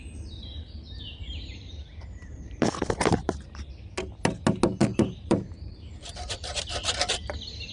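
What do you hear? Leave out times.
Birds chirping over and over.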